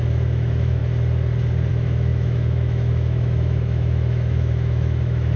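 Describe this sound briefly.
Engine of a piece of heavy equipment running steadily, heard from inside its cab: a constant low hum with a faint steady tone above it.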